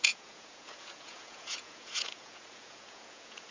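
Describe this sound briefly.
Irregular small sharp clicks and ticks as fingers push a SIM card into the metal SIM holder in the open back of a Jolla phone, fingertips and card tapping on the plastic casing.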